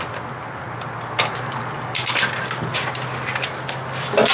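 A click-type torque wrench on a cylinder head bolt: scattered sharp ratchet clicks with a louder metal clack near the end. The bolts are being tightened to 37 foot-pounds.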